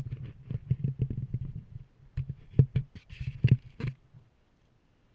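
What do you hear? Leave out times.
Rustling and knocking against a body-worn action camera as the wearer shifts about while seated on a snowboard, over a low rumble.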